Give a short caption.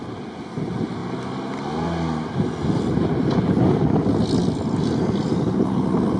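UAZ off-road vehicle's engine revving hard on the course.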